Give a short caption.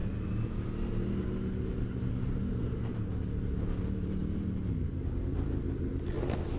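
Motorcycle engine heard from the rider's seat, with wind noise.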